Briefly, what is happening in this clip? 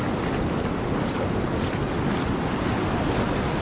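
Ocean surf breaking on a beach, a steady, even wash of waves.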